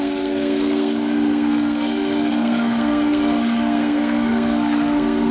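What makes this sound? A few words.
steam whistle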